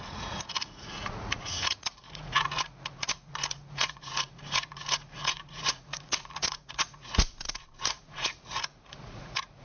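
Electric arc from a 13.8 V, 23 A power-supply lead sparking against a motherboard's RAM slot: rapid sharp crackling snaps, about four a second, with a low steady hum under them, thinning out near the end.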